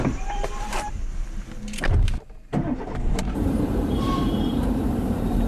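Car door handle clicking and the door opening, then a heavy thud about one and a half seconds in. After a short break, steady engine and road noise inside a moving car's cabin.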